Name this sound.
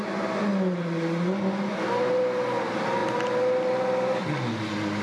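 car engine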